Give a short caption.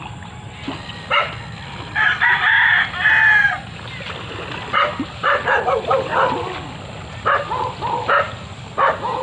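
Roosters crowing several times, with short sharp sounds between the calls.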